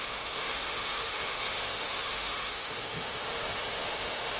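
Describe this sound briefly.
Keema (minced meat) and potato cubes sizzling as they fry down in a pot, stirred with a spoon.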